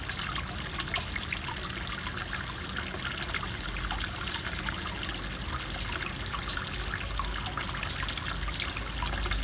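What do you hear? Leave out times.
Water trickling and dripping steadily into a koi pond, a faint continuous patter of small drops.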